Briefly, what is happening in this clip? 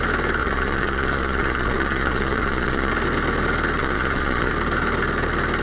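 Pietenpol Air Camper's engine and propeller running steadily in flight, with the rush of the slipstream over an outside, wing-mounted microphone. It is a loud, unchanging drone with no change in power.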